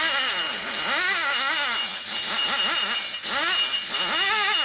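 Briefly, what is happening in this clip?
High-speed die grinder cutting in the port of an aluminium Harley Twin Cam cylinder head, its whine dipping and recovering over and over as it is pressed into the metal.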